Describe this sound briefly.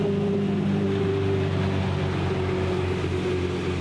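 Subaru wagon rally car's turbocharged flat-four engine running at low, steady revs as the car drives past, a low, even engine note.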